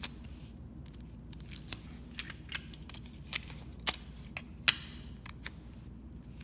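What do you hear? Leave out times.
Clear Scotch tape being pulled off a handheld dispenser and torn on its cutter, with scattered sharp clicks, snaps and short rasps of tape handling in small clusters.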